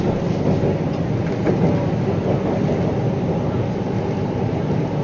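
Steady rumble of an MTR Kwun Tong Line C-Train heard from inside the car as it runs between stations: wheels on rail and running gear, mostly low in pitch, at an even level.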